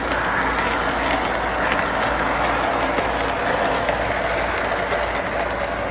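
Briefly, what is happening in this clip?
Model train running on its track: a steady whirring rumble of the motor and wheels with faint clicks, getting louder as the cars pass close by.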